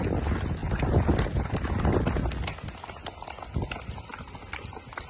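A crowd clapping their hands, many sharp, uneven claps at once. A low rumble runs under the claps and stops about two and a half seconds in.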